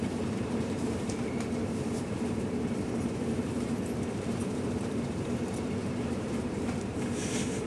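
Steady low hum of a ship's machinery, one constant drone with no change in level.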